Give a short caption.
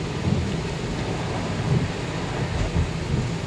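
Steady low rumble inside a moving car's cabin: the car driving on a wet, flooded road, with rain on the car.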